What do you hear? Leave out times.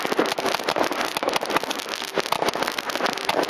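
Fireworks and firecrackers going off in a dense, continuous barrage of crackling bangs, with a few short high whistles.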